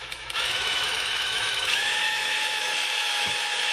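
Cordless electric ratchet backing out a connecting-rod cap bolt: a few sharp clicks at first, then a steady motor whine that steps up slightly in pitch about two seconds in and cuts off at the end.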